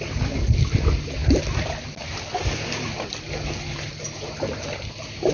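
Sea water lapping and splashing at the shoreline, with an irregular low rumbling underneath.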